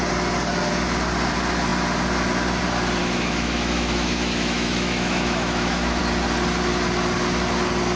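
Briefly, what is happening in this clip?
Engine of a motorised outrigger boat (bangka) running at a steady drone while under way, over a constant rush of water and wind.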